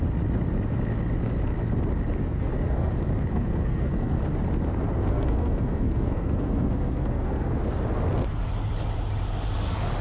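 Ford Ranchero camper pickup driving at road speed: a steady low engine and tyre drone under heavy wind rushing over an outside-mounted microphone. The sound shifts abruptly about eight and a half seconds in.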